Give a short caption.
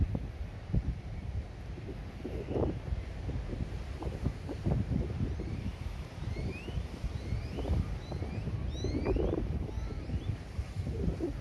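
Wind buffeting the microphone: a low, gusty rumble that swells and falls throughout.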